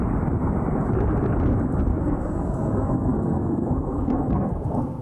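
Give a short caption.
Thunder from a lightning strike.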